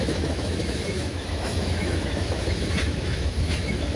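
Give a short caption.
Covered hopper cars of a freight train rolling past close by: a steady rumble of steel wheels on rail with clicks from the wheels, swelling and easing as each car goes by.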